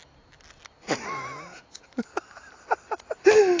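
A man chuckling in short bursts, then laughing out loud near the end, after a drawn-out, wavering, falling sound about a second in.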